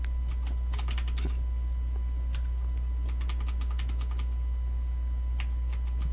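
Computer keyboard typing in uneven runs of keystroke clicks, over a steady low hum.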